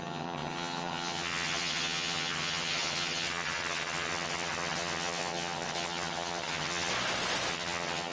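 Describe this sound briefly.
Onboard sound of a motorcycle lapping a race track: the engine's pitch climbs and drops repeatedly as the rider accelerates out of corners and shifts, under heavy wind rush on the microphone.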